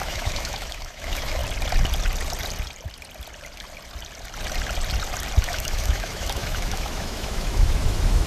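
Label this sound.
ambient noise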